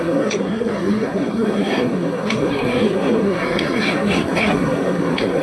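Flat hand file scraping in short strokes against the steel spindle of a 1947 Wards Powr-Kraft wood lathe, which is held in a metal lathe, to clean it up. A few sharp metallic clicks stand out, and a steady hum runs underneath.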